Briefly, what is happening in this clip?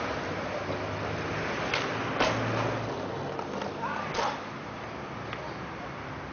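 Skateboard clacking on a concrete sidewalk a few times over steady street noise.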